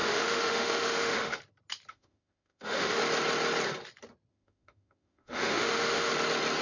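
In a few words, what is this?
overlocker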